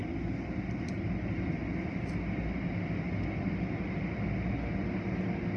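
Automatic car wash running, heard from inside the car: a steady, dense noise of water spray and the wash's cloth strips and machinery, with a low hum underneath.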